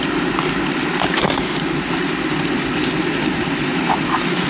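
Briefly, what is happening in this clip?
Slush ice (shuga) crunching and crackling as a metal rod lifts a plug of it out of a hole in river ice.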